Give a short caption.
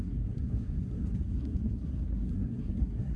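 Cabin noise inside a jet airliner during the takeoff roll: the engines at takeoff power and the wheels running on the runway make a steady low rumble heard through the cabin.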